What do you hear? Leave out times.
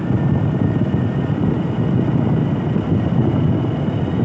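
Motorcycle engine running steadily at cruising speed, heard from the rider's seat with wind and road noise, and a thin, wavering high whine running through it.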